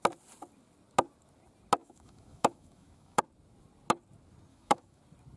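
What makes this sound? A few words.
hammering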